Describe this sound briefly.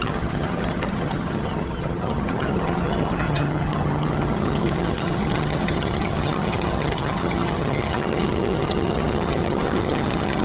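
Recorded office ambience mixed on an ambient-sound website.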